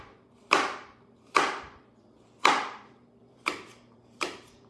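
Chef's knife slicing through a Granny Smith apple quarter on a plastic cutting board: six crisp cuts, each ending in a knock of the blade on the board, about one a second.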